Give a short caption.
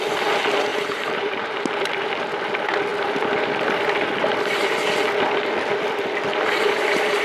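2023 Scott Addict Gravel 10 gravel bike rolling fast downhill on a dirt gravel road: steady tyre crunch and rattle, with scattered sharp clicks of stones and bike parts over a steady buzz.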